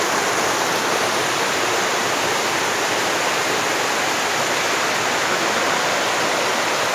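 Stream water rushing over rock ledges in small cascades, a steady hiss that does not change.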